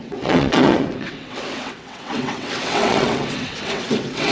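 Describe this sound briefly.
Hammer blows driving a steel roll pin into a Renault Estafette's door hinge.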